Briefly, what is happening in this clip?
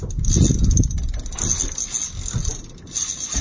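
Fishing reel whirring and clicking as a fish is played on very light drag, with a low uneven rumble underneath.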